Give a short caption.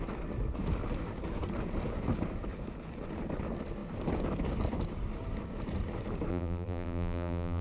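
Wind buffeting a bike-mounted action camera's microphone as a mountain bike rides down a rocky trail, with the steady rumble and clatter of tyres and frame over loose stones.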